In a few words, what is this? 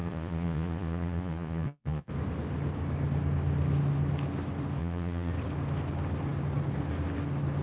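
ferry engine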